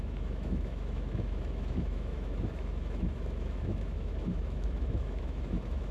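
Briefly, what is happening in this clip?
Heavy rain drumming on a car's roof and windshield, heard from inside the cabin as a dense patter of sharp drop hits over a low steady rumble.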